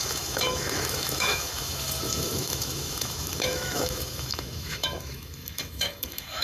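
Sliced onions sizzling as they fry in oil in an aluminium pot, with a metal ladle clinking against the pot now and then as they are stirred. The sizzle grows quieter near the end.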